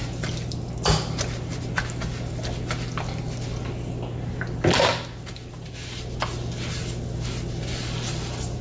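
Scattered light knocks and clicks from handling raw chicken and a knife on a wooden cutting board, with one louder thump about four and a half seconds in. A low steady hum runs underneath.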